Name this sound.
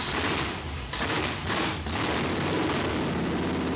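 car engine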